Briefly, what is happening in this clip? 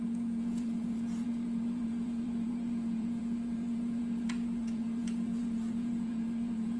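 Steady electrical hum of a running kitchen appliance, one low even tone that does not change. A few faint knife clicks against a plastic cutting board come through it as the rolls are sliced.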